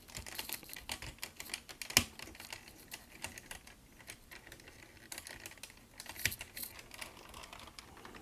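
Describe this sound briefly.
Hard plastic parts of a Zeta Toys ZA-05 Racket transforming figure clicking, tapping and rattling under the fingers, with a few sharper snaps at irregular intervals. A tab is being pushed and worked because it will not peg in.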